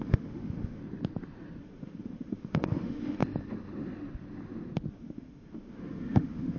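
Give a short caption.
Wind buffeting the microphone and the low scraping rush of a rider sliding over chopped-up snow, broken by several sharp knocks from bumps and jolts.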